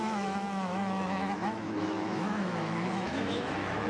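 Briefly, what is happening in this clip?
Several 85 cc two-stroke motocross bikes racing, their engines revving up and down over one another.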